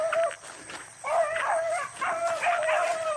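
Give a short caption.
Hounds baying on a rabbit's trail, a near-continuous string of barks and drawn-out howls.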